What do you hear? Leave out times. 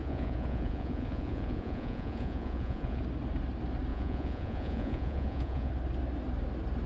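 Wooden fishing boat's engine running steadily, a constant low drone.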